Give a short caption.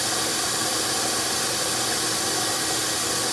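Vacuum motor running steadily with a rush of air, its hose drawing bees off exposed honeycomb in a wall.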